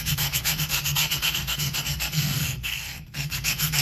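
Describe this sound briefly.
Steel knife blade scraping in quick back-and-forth strokes on a wet 120-grit Shapton Kuromaku whetstone, held nearly flat so the coarse stone scratches the whole face of the blade.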